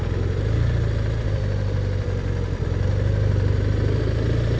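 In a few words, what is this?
motorcycle engine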